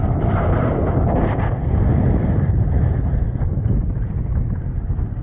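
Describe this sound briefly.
Wind rushing and buffeting over a handheld camera's microphone in tandem paraglider flight. It is loud throughout and swells and eases in gusts.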